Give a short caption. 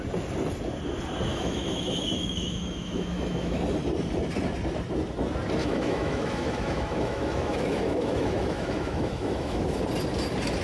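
Passenger coaches of a steam excursion train rolling past close by, steel wheels clacking steadily over the rail joints.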